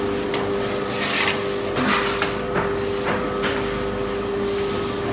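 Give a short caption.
A long wooden oven peel scraping and knocking against the metal sheet at the mouth of a stone oven as flat pide dough is slid in. There are a few scattered scrapes and taps over a steady hum.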